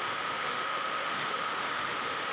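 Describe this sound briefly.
Hailstorm: hailstones pelting roofs and hard surfaces in a dense, continuous clatter, with a steady high-pitched tone running through it.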